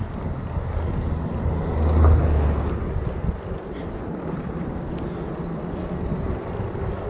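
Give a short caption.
Wind buffeting the microphone over the rolling noise of a recumbent trike's fat knobbly tyres on asphalt.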